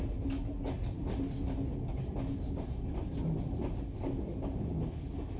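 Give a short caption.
Train running along the line, heard from aboard a carriage: a steady low rumble and hum, with the wheels clicking over rail joints.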